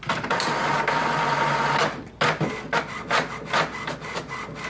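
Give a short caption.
HP Envy 6455e inkjet printer printing a page.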